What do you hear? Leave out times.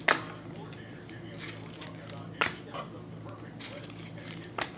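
Trading cards and their packaging being handled on a table.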